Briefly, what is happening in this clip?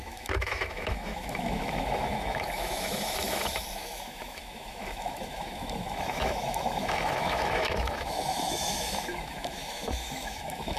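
Muffled underwater noise picked up through a waterproof camera housing.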